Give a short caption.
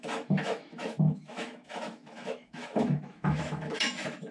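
Repeated knocks, clicks and clatter of hard plastic parts against a ceramic toilet cistern as the siphon is worked loose and handled.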